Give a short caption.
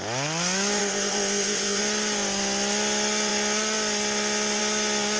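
Stihl two-stroke chainsaw fitted with a carving bar, carving into wood.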